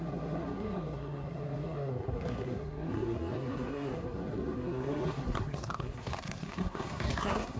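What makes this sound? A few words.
ATV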